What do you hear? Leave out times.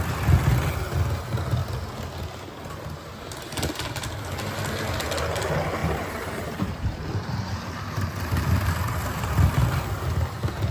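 Model HST train running along the layout's track: the small electric motor whirring and the wheels rumbling on the rails, getting louder and quieter in turn, with a few clicks along the way.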